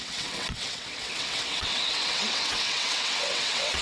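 Ground fountain firework spraying sparks with a steady hiss that builds over the first couple of seconds and then holds, broken by four sharp pops about a second apart.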